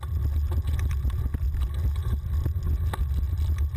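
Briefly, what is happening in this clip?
Mountain bike descending a rough dirt singletrack, heard from a camera on the bike or rider.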